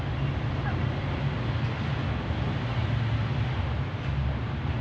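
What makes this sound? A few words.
ambient noise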